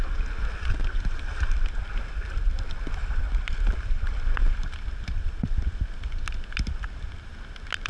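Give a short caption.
Wind rumbling on the microphone over water sloshing and splashing as the camera moves through knee-deep floodwater, with scattered sharp ticks throughout.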